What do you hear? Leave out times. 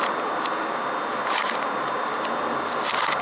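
Rubik's cube being twisted by hand.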